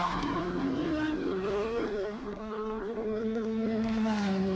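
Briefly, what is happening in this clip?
Sport motorcycle engine running hard as it passes on a highway. Its pitch climbs steadily.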